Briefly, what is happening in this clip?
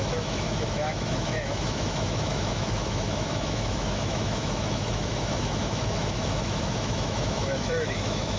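Ford 289 V8 engine of a 1967 Mustang idling steadily at about 700 RPM, running on freshly set ignition timing after a distributor recurve.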